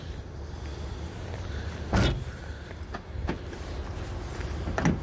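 Two car-body thumps over a steady low rumble. About two seconds in, a VW Jetta's trunk lid is shut with a slam. About four and a half seconds in comes the sharper clunk of the driver's door latch releasing as the door is opened.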